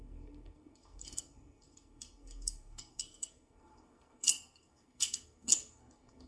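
Light clicks and taps from handling a 1.9-inch RC crawler beadlock wheel and fitting it into its rubber tyre. A few scattered soft clicks come first, then four sharper ones in the second half.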